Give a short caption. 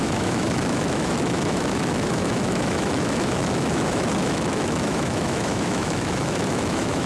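An engine running steadily, with three brief dips in level.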